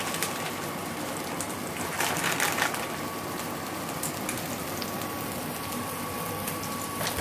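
Steady sizzling hiss of food frying in a pan on the stove, with a few light clicks of pistachio shells being cracked open by hand.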